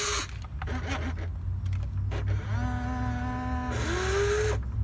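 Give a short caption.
Electric motors of a Wltoys 16800 RC excavator whining in many short stop-start runs as the boom, arm and bucket move, each run rising briefly in pitch as it spins up and dropping as it stops.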